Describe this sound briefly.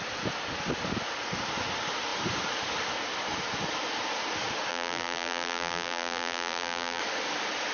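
Steady rush of wind and sea waves, with irregular low gusts of wind buffeting the microphone.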